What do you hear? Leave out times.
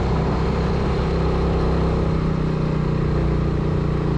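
Motorcycle engine running steadily at low cruising speed, heard from the rider's seat, with wind and road noise.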